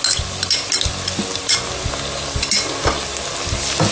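Browned onions, chillies and curry leaves frying in hot oil in a kadai with a steady sizzle, which grows louder near the end as ginger-garlic paste goes in. Scattered sharp clicks of a metal spoon tapping and scraping the paste into the pan.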